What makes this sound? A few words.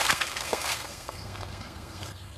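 water splash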